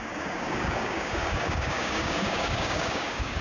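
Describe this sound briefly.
Small sea waves washing onto a beach.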